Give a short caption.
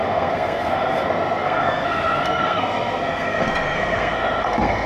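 Boat's outboard motor running steadily.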